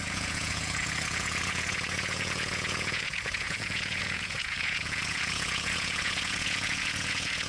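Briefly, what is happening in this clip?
Motorcycle engine running under way, with wind rushing over the microphone.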